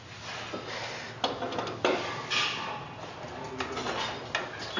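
Metal parts of a motorcycle rear wheel and hub clinking and knocking as they are handled and fitted back into place, with a few scattered sharp knocks.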